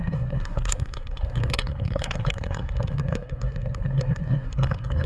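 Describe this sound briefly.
Mountain bike rolling fast down a loose stony trail: a steady low rumble of tyres and frame vibration, with frequent sharp clatters and knocks as it rattles over the stones.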